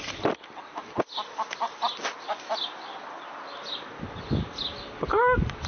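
A chicken clucking softly in short repeated notes, then giving a louder, drawn-out call near the end.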